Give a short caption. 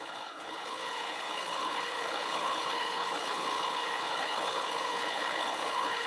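Hamilton Beach stand mixer's motor running with a steady whine as its flat beater works dry ingredients into a chocolate cookie mixture in a stainless steel bowl.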